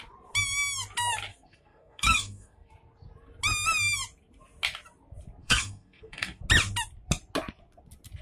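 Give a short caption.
Rubber squeeze toy squeaking in a series of about ten irregular high squeaks, two of them longer with a wavering pitch.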